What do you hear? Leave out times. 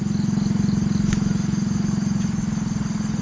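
A dog barking in short single barks.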